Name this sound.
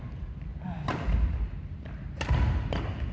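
badminton racket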